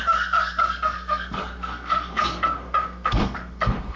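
A man laughing hysterically in a rapid run of short, high-pitched squealing breaths, several a second, over a steady low hum. Two louder thumps come near the end.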